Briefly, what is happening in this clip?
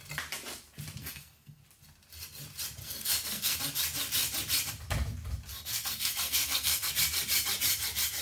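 A few sharp chops of a carving axe into a green-wood spoon blank on a chopping stump.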